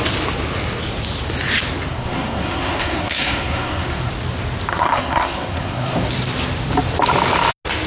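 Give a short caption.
Scissors cutting excess woven fiberglass cloth, a few short, soft snips and rustles spread apart, over a low steady hum.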